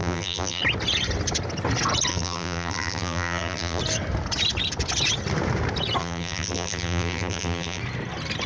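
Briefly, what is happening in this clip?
A crowded cage of budgerigars chattering, with many short chirps and warbles overlapping continuously.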